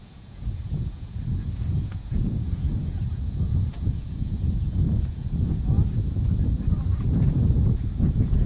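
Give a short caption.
Insects calling in the field.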